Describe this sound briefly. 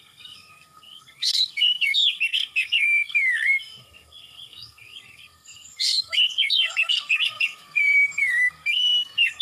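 Oriental magpie-robin singing.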